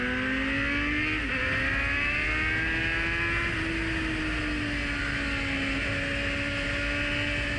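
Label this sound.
motorcycle engine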